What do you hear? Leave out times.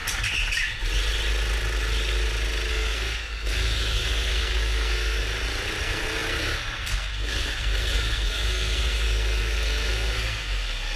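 Go-kart engine heard from on board, revving up again and again as it accelerates and dropping back between, over a heavy low rumble. A few brief high squeals come and go.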